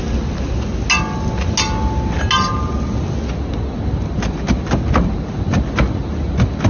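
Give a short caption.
Metal spatula clinking against a steel roti griddle.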